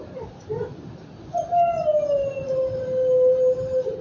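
A dog howling: after two brief whines near the start, one long howl begins about one and a half seconds in and slides slowly down in pitch for over two seconds.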